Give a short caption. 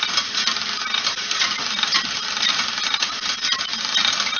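Small wooden marble machine running: a small electric motor turns the twisted wooden screw lift while steel balls roll along brass wire rails and click as they drop and knock together.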